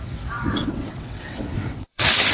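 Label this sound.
magpie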